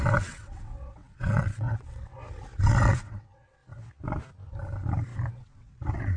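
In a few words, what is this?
animal growl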